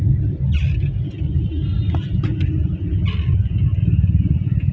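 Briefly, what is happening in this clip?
City road traffic: a steady low rumble of engines and tyres.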